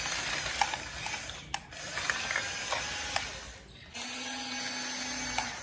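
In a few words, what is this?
toy excavator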